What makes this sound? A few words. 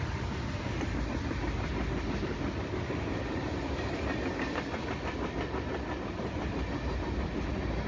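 freight train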